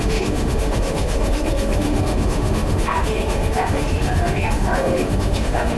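A Crayola Twistables Silly Scents crayon rubbed back and forth on sketchbook paper in quick, even strokes, colouring in a large area. Faint voices can be heard in the background.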